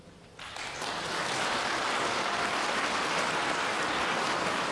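A brass band's final chord dying away in the hall, then audience applause starting about half a second in and fading out near the end.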